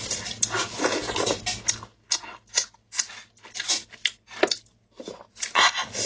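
Whole cooked chicken being torn apart by hand in disposable plastic gloves: irregular wet squelches and tearing, with plastic crinkling and sharp little clicks.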